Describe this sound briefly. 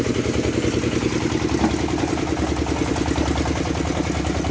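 Mini stone crusher running steadily, its engine-driven flywheel pulleys turning with a continuous even mechanical pulse and clatter of the crusher and conveyor.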